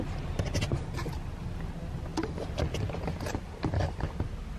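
Steady low rumble inside a car's cabin, with scattered light clicks and knocks, the sharpest a little after two seconds and near three.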